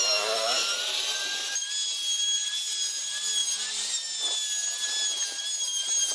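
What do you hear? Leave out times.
Handheld electric router running and cutting into the wooden lattice frame: a steady high motor whine over the rasp of the bit in the wood, the pitch wavering slightly under load.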